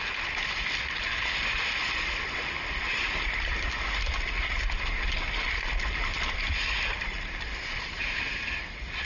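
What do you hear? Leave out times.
Water rushing and splashing along the hull of an Epic V10 Sport surfski being paddled through rough, choppy ocean swell, with wind noise on the microphone.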